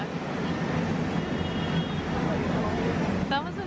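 Busy city-square ambience: a steady low rumble of traffic and crowd, with the chatter of passers-by and a voice rising out of it near the end.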